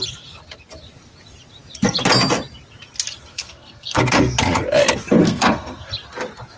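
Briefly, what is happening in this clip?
Scattered metallic clicks and knocks of hand tools and parts being handled during engine work.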